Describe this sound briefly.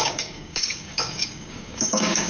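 Metal utensil clinking and scraping against a stainless steel colander as instant noodles are tossed with their seasoning powder.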